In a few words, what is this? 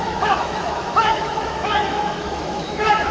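announcer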